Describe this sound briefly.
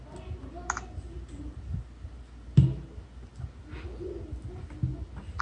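Fingers tapping and handling a Lenovo K6 smartphone on a wooden table: scattered clicks and knocks.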